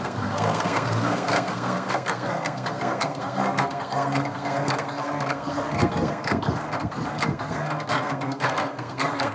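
Hand-cranked metal radial honey extractor spinning frames of honeycomb. Its gears whir steadily, with many quick clicks and rattles as the crank is turned.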